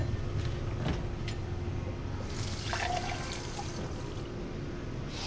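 Water running briefly from a kitchen tap into a glass, a short rush from about two and a half seconds in, over a low steady hum and a few small clicks.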